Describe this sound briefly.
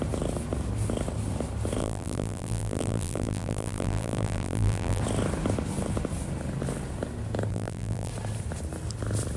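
Domestic cat purring steadily with a low, pulsing rumble while its back is scratched.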